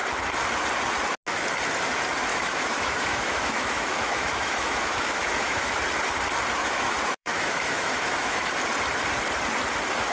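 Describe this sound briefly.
Shallow creek rushing over and around rocks, a steady wash of water noise from the churning white water of small hydraulic jumps.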